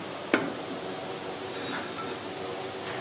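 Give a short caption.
Hammer tapping on metal in quick runs of sharp knocks, seating a washing-machine motor's wound stator into its aluminium housing on a bench press. A steady hum runs underneath.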